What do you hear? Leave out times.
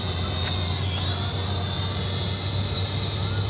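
Small toy quadcopter camera drone in flight.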